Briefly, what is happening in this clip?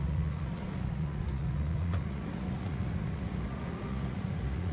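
A tractor's diesel engine runs steadily under ploughing load at about 2,000 rpm, heard from inside the cab.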